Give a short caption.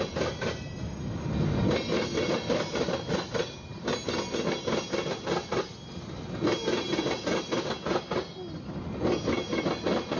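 Loaded freight train of covered hoppers and tank cars rolling past.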